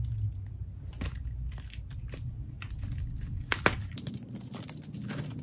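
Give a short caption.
Plastic wrapping crinkling and tearing as a CD jewel case is unwrapped by hand.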